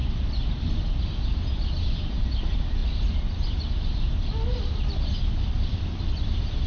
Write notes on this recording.
not so near to the cage with several owls, but close enough to hear sad voices of caged birds